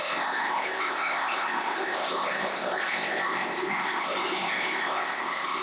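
A large group of children's voices chanting together in a loud, continuous chorus, as in a class reciting a lesson aloud.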